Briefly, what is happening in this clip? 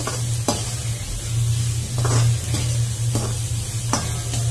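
Chopped cabbage and capsicum sizzling in hot oil as they are stir-fried over a high flame. A perforated metal slotted spoon scrapes and taps against the pan at irregular moments, over a steady low hum.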